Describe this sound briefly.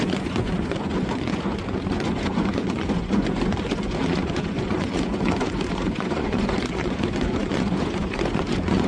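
Steady gentle rain falling on a car's roof and bonnet, heard from inside the car as an even, somewhat muffled patter with a few louder drops.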